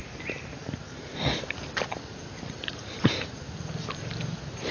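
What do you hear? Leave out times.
Insects trilling steadily at a high pitch.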